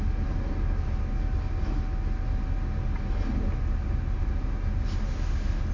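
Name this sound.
machinery rumble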